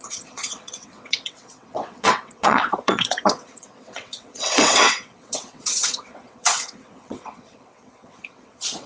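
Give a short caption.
Spoon clinking and scraping against a small cup and a stainless steel saucepan while brown sugar is added to tomato sauce and stirred in, in a scatter of short, irregular taps and wet scrapes.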